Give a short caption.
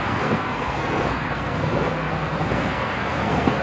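Road traffic.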